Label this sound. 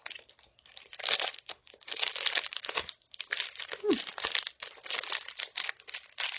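plastic wrapper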